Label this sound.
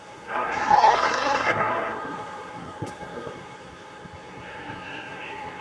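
train horn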